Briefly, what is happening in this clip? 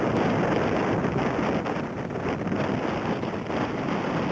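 Steady noise of large storm waves breaking and washing over the shore, mixed with strong wind buffeting the microphone.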